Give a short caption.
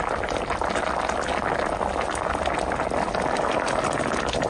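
Fish curry in coconut milk boiling in a metal pot: a steady stream of bubbling and small pops as the coconut-milk gravy is brought to the boil.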